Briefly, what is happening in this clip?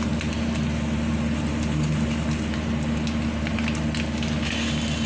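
Egg omelette sizzling in oil in a frying pan, with a steady low hum underneath. A few light clicks of a utensil against the pan come through.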